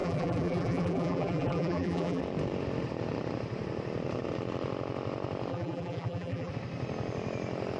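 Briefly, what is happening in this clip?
Loud wind roaring over a camera hung on the rear licence-plate holder of a 2019 Yamaha R15 at speed.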